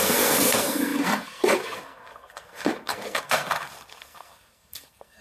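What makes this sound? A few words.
pressure washer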